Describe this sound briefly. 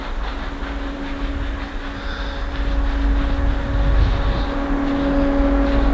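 Wind noise rumbling on the microphone, with a steady low hum and rustling handling noise.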